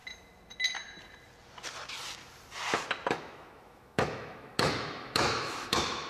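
A couple of light ringing metallic clinks, then, a little past halfway, a steady series of about five hammer blows roughly half a second apart. The hammer is striking the mower deck's spindle assembly, knocking it up through its housing during a spindle bearing replacement.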